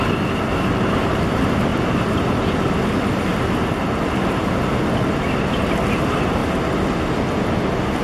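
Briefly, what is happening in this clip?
Steady drone of a container ship and its escort tug's engines passing close by.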